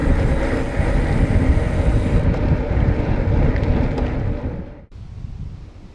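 Wind buffeting the microphone of a camera riding along on a moving bicycle, a steady rumbling rush. It cuts off abruptly about four and a half seconds in, leaving a much quieter background.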